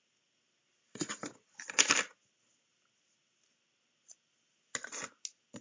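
Hands handling crafting supplies: short rustles and clicks. Two bursts come about half a second in, the second one louder, then a cluster of quick clicks near the end.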